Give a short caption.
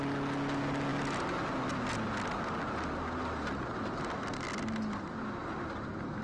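Proton Satria Neo's four-cylinder engine heard from inside the cabin under hard track driving, revving up through the gears and dropping sharply on lifts and downshifts.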